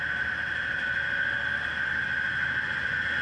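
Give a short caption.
Blower running with a steady high-pitched whine, driving flow through a large hose.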